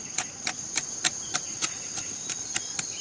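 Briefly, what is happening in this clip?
Steady high insect chirring throughout.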